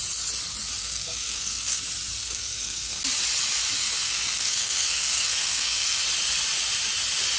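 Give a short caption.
Seasoned beef steak bites sizzling in hot olive oil in a cast iron pan as pieces are laid in one by one.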